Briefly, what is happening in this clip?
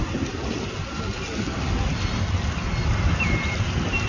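Hot oil sizzling steadily as dough balls deep-fry in a round multi-cup pan, over a low rumble.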